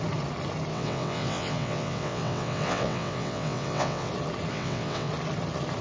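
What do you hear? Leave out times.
Chicken and broccoli stew simmering in a metal pot, a steady bubbling sizzle, while a metal ladle stirs it and clinks against the pot a few times.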